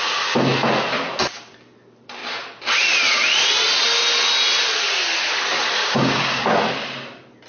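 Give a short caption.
Corded electric hand drill with a 3/8-inch chuck, boring a half-inch hole into a wooden hub with a reduced-shank bit.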